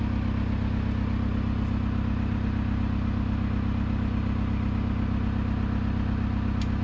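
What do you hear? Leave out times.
An engine idling steadily.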